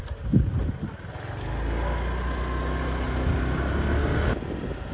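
Motorbike engine running as it rides along, with wind rumbling on the microphone.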